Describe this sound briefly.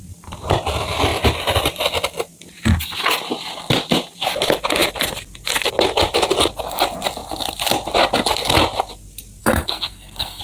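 A cardboard shipping box being torn open by hand: packing tape and cardboard tearing and rustling in several short stretches, with sharp clicks and knocks of the cardboard between them.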